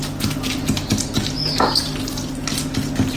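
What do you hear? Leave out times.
Hand mixing raw minced meat with a puréed tomato, onion and herb mixture in a glass bowl: faint wet mixing noises with scattered small clicks.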